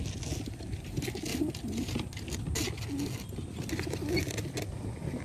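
Pigeons cooing low and repeatedly inside a plastic carrier crate, with scattered clicks and knocks from the crate.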